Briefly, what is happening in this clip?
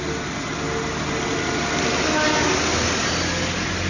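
Class 175 Coradia diesel multiple unit pulling away from the platform.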